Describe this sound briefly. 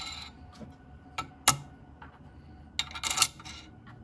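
Small steel parts of a bolt test fixture being handled and set in place.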